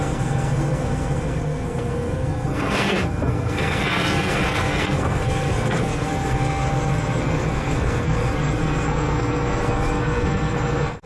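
John Deere hydraulic excavator's diesel engine running steadily while the bucket and thumb are being worked. There are two short, loud rough noises about two and a half and four seconds in, and the sound cuts out for an instant near the end.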